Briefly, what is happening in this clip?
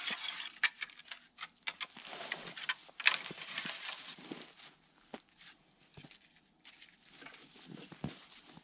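Irregular crunching, rustling and snapping of dry deadfall branches being gathered for firewood.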